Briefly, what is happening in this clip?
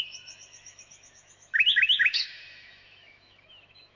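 A songbird singing in separate phrases of fast trills and rapidly repeated high notes, with pauses between them.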